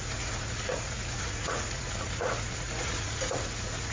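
A spatula stirring chunks of butternut squash curry in a white ceramic-coated frying pan: four short scraping knocks against the pan, about a second apart, over a faint steady hiss.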